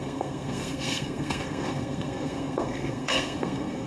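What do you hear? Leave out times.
A large kitchen knife cutting through a baked sweet potato and knocking against a wooden cutting board.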